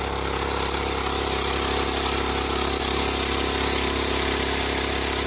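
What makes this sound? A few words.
power weeder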